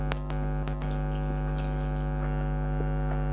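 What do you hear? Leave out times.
Air conditioner running with a steady hum, over soft chewing and occasional small clicks of eating by hand.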